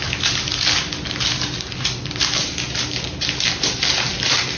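Small plastic bags of diamond painting drills crinkling as they are handled and sorted, a run of irregular crackles.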